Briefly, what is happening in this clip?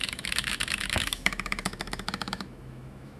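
Typing on a TrainingWheels40 40% mechanical keyboard fitted with unlubricated (dry) Zykos switches and Cherry-profile keycaps.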